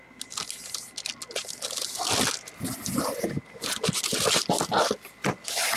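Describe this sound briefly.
Plastic wrapping and a cardboard box being handled.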